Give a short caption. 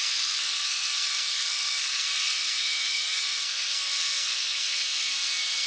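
Corded electric drill spinning a foam polishing pad against a plastic headlight lens, buffing it with rubbing compound.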